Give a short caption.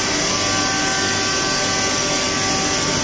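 Woodworking production-line machinery running: a steady mechanical hum with several steady tones and a high hiss.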